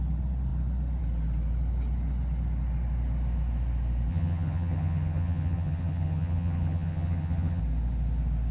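A heavy engine idling steadily: a deep, even rumble.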